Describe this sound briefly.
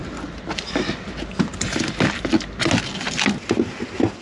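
Hands working with tools, metal fittings and plastic hose under a van.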